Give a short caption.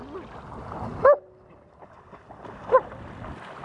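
River water splashing as a person washes, scooping it up by hand and throwing it over her face and head.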